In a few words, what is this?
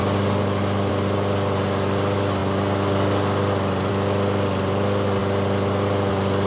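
lawn mower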